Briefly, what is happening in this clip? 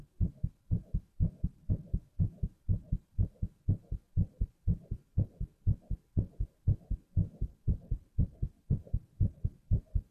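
A man's heart beating, close up.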